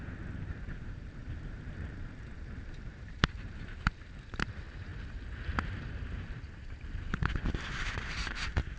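Wind rumbling on the microphone during a walk down a rocky mountain trail, with sharp clicks and crunches of footsteps on stones, a few at first and then coming thick and fast in the second half.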